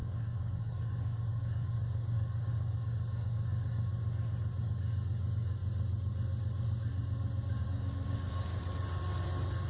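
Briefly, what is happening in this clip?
CSX freight train's diesel locomotives approaching at slow speed, a steady low engine drone that grows louder as they near.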